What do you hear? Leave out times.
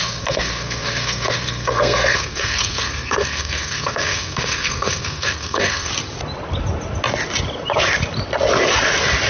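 Outdoor cooking sounds.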